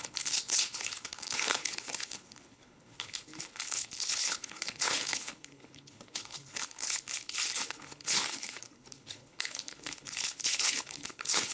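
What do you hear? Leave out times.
Foil trading-card pack wrappers crinkling as Panini Legacy packs are torn open and the cards pulled out. The rustle comes in repeated bursts with short quieter gaps between packs.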